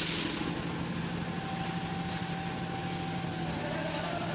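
SUV engine running at a slow, steady idle as the vehicle creeps past, with a brief hiss fading out at the start.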